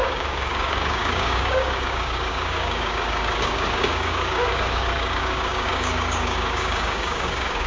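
Farm tractor's diesel engine idling steadily, a constant low rumble, with a few faint clinks of work in the engine bay.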